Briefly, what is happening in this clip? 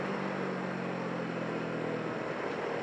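Motorcycle engine running under way, heard through wind and road rush on the onboard microphone.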